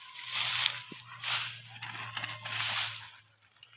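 Footsteps crunching and rustling through dry crop stubble and loose straw, a swell of crackle every half second or so, fading out near the end.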